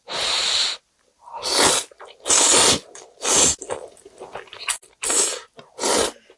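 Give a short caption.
Eating sounds of spicy soft-tofu soup with chewy jjolmyeon noodles.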